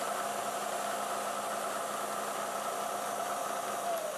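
Bridgeport milling machine spindle running steadily with a ball end mill cutting aluminium angle, over a steady hiss of spray coolant. About four seconds in, the cutter is clear of the work and the spindle's whine begins to fall in pitch as it spins down.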